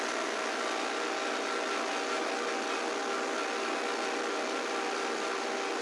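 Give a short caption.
Massey Ferguson 1020's small 67 ci (1.1 L) diesel engine running steadily under load while pulling a disc harrow through a field.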